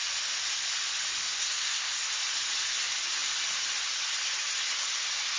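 Whole shell-on shrimp sizzling in hot oil in a pan: a steady, even hiss.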